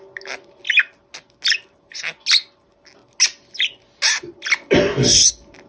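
Budgerigar chattering: a string of short, high chirps, with a louder, longer burst about four and a half seconds in.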